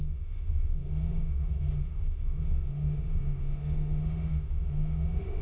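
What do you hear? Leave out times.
Toyota Cresta's engine heard from inside the cabin while the car is driven hard on ice, its pitch rising and falling again and again as the throttle is worked, over a heavy low rumble.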